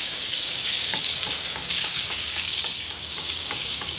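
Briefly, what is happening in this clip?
A stream of water pouring and splashing in a steady hiss as a freshly cast concrete roof slab is soaked to cure it before ceiling plaster.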